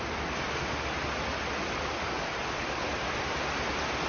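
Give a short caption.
Steady, even rush of distant surf on a beach.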